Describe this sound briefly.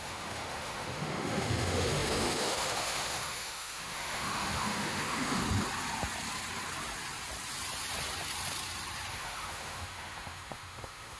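Mark VII SoftTouch XT in-bay automatic car wash running.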